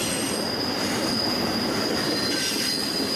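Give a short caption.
Double-stack container freight train rolling past on a curve, its wheels rumbling steadily over the rails.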